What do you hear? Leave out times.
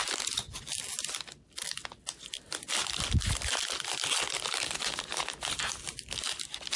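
Trading cards being flipped one by one off a stack, a soft tick with each card.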